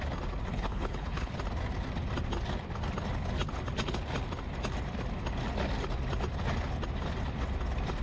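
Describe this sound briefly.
Mobility scooter on the move, heard from a camera mounted on it: continuous rattling and rumbling from the ride over the ground.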